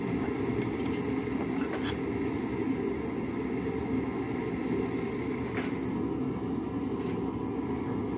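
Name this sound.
metal clink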